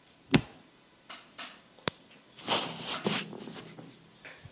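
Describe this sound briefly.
Hands-on head massage.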